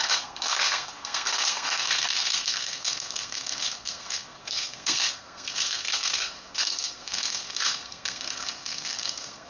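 A sheet of aluminum foil crinkling in irregular crackles as it is folded over and creased flat by hand.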